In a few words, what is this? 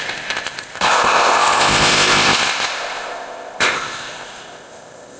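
fireworks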